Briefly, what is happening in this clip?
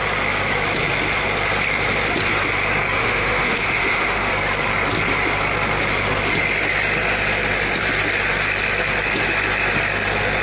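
Automatic bottle-cap assembly machine running: a steady mechanical whir over a constant hum.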